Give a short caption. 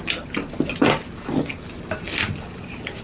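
Close-miked eating sounds: wet chewing and crunching of food, mixed with chopsticks and spoons clicking against bowls.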